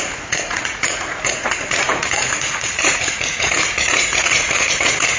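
Paintball markers firing in scattered sharp pops, sparse at first and coming several times a second from about three seconds in.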